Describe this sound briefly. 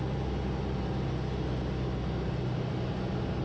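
Van's RV-8 single piston engine and propeller droning steadily in flight during a low pass along the runway.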